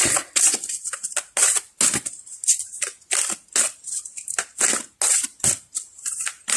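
A deck of tarot cards being shuffled by hand: a run of short, crisp swishes of cards sliding against each other, about two a second.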